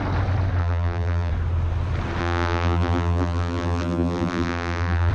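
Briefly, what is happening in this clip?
Motorcycle engine running under way, with a steady low drone and a pitch that rises several times as it accelerates out of the bends, over continuous wind rush.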